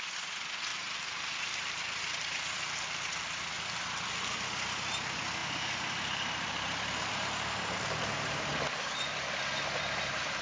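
A first-generation Land Rover Discovery's engine pulling as it drives through mud and up a muddy bank, its note growing stronger about halfway through, under a steady hiss.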